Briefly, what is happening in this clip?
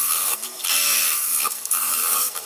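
Wood lathe turning a large plane-tree bowl blank while a hand-held turning tool cuts into its face: a hissing scrape that breaks off and resumes many times as the tool meets and leaves the wood.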